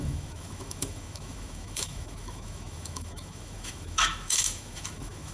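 Small, sparse metallic clicks and ticks of steel tweezers working the tiny parts of a Synchro-Compur leaf shutter: a faint click about a second in, a sharp one at about two seconds, and a louder pair of clicks a little past four seconds.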